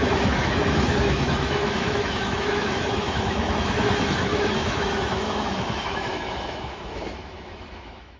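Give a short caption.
Coaches of the Rajdhani Express passing at speed.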